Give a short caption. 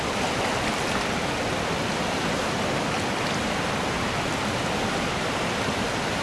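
Fast mountain river, the Bashkaus, rushing steadily over rocks and riffles. A few faint short clicks are heard.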